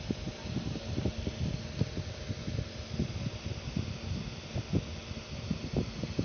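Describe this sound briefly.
Low, uneven rumble of moving air buffeting the microphone, with a faint steady hum underneath.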